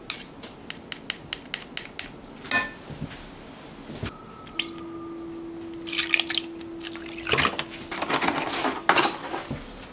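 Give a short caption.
Boiled parsnips being mashed with butter and miso paste in a stainless steel saucepan. A few light clicks and one sharp knock come first.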